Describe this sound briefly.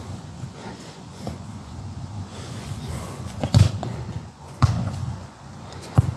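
A soccer ball being kicked and bouncing: a handful of sharp, widely spaced thuds.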